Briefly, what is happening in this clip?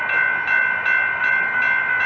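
Crossing bells ring steadily while a Coaster Siemens SC-44 locomotive approaches and sounds its horn in three blasts, the last one the longest.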